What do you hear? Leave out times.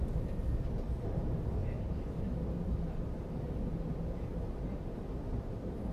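Running noise heard inside a moving passenger train carriage: a steady low rumble of the wheels on the track.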